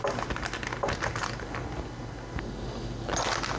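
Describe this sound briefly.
Small clear plastic zip-lock bag crinkling as it is handled, in two spells.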